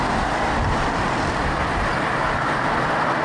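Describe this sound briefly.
Road traffic on a multi-lane city street: cars passing one after another over a steady traffic hum.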